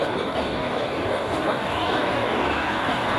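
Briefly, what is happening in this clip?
Boxcars of a Valdosta Railway freight train rolling past a grade crossing, wheels clicking over the rail joints.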